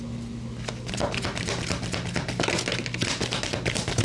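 A tarot deck shuffled by hand: quiet at first, then about a second in a quick, irregular run of sharp card snaps and flicks.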